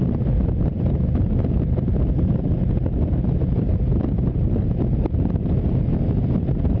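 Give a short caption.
Indian V-twin motorcycle cruising steadily at highway speed: a constant engine drone under heavy wind rush on the microphone.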